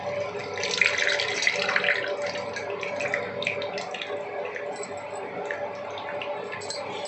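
Tamarind water poured from a bowl into a steel kadai of frying masala: a splashing pour about half a second in. Then scattered drips as the tamarind pulp is squeezed out by hand over the pan.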